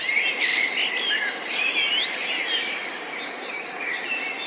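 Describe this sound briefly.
Songbirds chirping and singing, several calls overlapping in quick, high whistles and trills.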